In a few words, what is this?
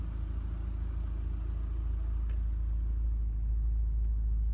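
car exhaust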